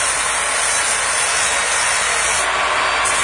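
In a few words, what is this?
hammer and cut-off saw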